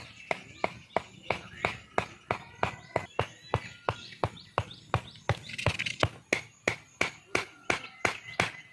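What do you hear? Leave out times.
Steady rhythmic chopping.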